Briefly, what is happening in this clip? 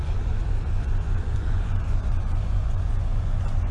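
Passing tanker ship's engine: a steady low drone with a constant deep hum.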